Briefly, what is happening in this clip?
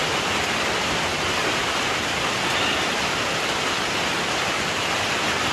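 Steady rain falling, an even hiss with no change through the stretch and only a few faint clicks above it.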